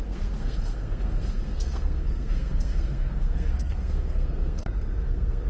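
Footsteps on a wooden boardwalk, sharp clicks about once a second, over a steady low rumble.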